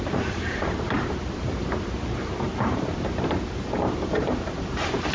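Painted aftermarket side skirt being handled and held against a car's lower door panel, giving a few light knocks and a short scrape near the end.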